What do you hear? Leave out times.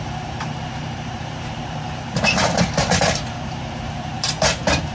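Metal scrap being handled and knocked about.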